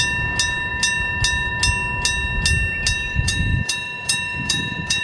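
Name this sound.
crossing bell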